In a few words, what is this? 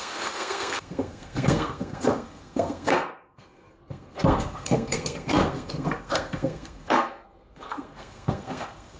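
table saw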